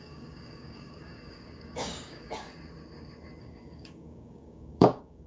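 A vape pen firing during a long draw, with a steady faint high-pitched whine that cuts off with a click after about four seconds. Two short noisy bursts come about two seconds in, and a single sharp knock, the loudest sound, comes about a second after the whine stops.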